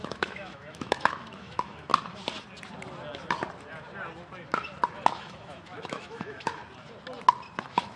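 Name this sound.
pickleball paddle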